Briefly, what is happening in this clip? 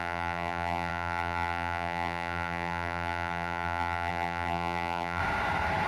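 Passenger train running at speed, heard on board: a steady rumble of wheels on the rails with a constant whine over it.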